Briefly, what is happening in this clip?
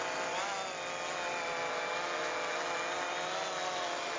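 Condor fishing drone's electric rotors buzzing as it flies back in to land, the pitch wavering and shifting a few times with the throttle.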